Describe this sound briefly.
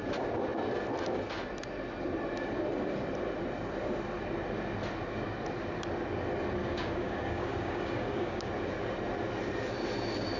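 Electric commuter train running along the track, heard from inside its rear end.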